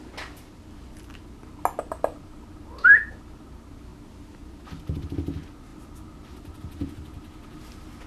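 A few sharp clicks, then one short rising squeak, the loudest sound, followed by soft bumps of a small puppy being handled on a towel.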